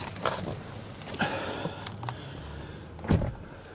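Rustling and shuffling of a person climbing into a car's rear seat, with a few small knocks and one sharp thump about three seconds in.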